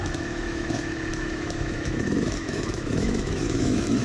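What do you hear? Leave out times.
250cc two-stroke Yamaha dirt bike engine running on a trail ride, its pitch rising and falling over and over as the throttle is worked.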